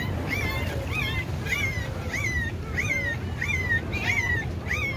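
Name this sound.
puppy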